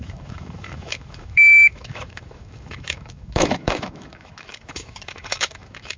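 Shot timer's start beep, then about two seconds later two pistol shots about a third of a second apart. Faint clicks follow as the emptied magazine is dropped and a fresh one is seated in an emergency reload.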